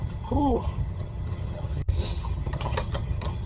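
A stack of trading cards handled and shuffled by hand, giving a few light, scattered clicks and flicks over a steady low hum.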